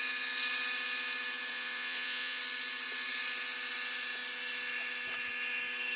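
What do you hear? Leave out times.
Align T-REX 600 Nitro Pro radio-controlled helicopter in flight, its two-stroke glow-fuel (nitro) engine and rotors running with a steady, even-pitched whine.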